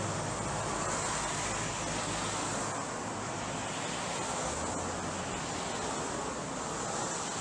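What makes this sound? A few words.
wind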